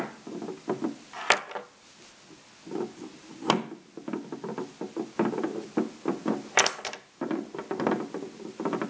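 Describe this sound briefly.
Magnetic construction-toy pieces, plastic-covered magnet rods and steel balls, being snapped apart and set down on a wooden table: irregular sharp clicks and clacks with handling noise between them.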